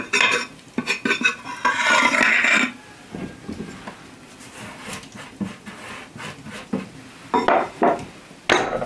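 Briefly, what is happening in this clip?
Earthenware crocks and kitchen utensils being handled: scattered clinks and knocks.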